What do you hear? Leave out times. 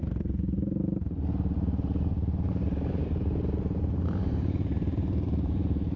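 Single-cylinder four-stroke engine of a Yamaha Raptor 700R ATV with an aftermarket Monster exhaust, running steadily at trail speed.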